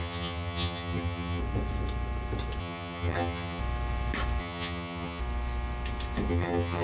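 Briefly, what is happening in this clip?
Guitar fret wire being snipped to length with hand wire cutters: several sharp clicks spread out with pauses between them, over a steady electrical hum.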